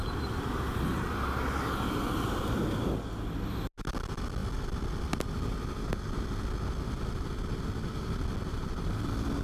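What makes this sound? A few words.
motorcycle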